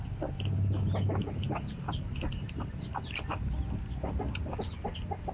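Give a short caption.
Chickens clucking in short, scattered notes, over soft eating sounds of chewing and a spoon.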